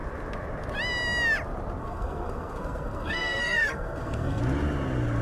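Baby monkey crying: two drawn-out high-pitched calls a couple of seconds apart, each rising quickly and then holding its pitch.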